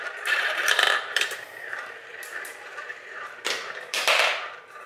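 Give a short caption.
Marbles rolling and clattering through a plastic marble run.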